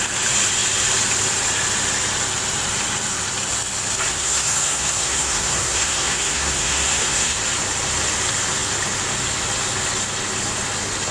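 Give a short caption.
Salmon fillets sizzling in butter and oil in a nonstick wok, a steady hiss that slowly eases.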